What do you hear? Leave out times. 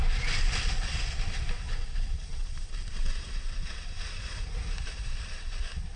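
Snowboard edges scraping and carving over packed and loose snow, the hiss swelling and fading with each turn, over a steady rumble of wind on the action camera's microphone.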